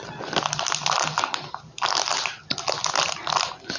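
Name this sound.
snack wrapper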